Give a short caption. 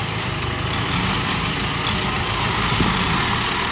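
Heavy diesel engines running steadily: a New Holland tractor and an Isuzu dump truck.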